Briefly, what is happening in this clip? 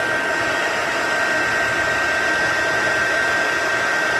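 Handheld embossing heat gun blowing steadily.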